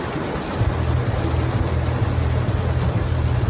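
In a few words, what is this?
rain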